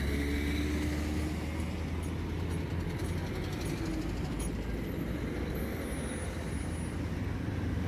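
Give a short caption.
Electric trams passing on grass-covered track.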